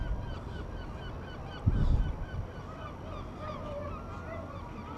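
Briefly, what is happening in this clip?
Gulls calling: many short yelping calls in quick, overlapping series.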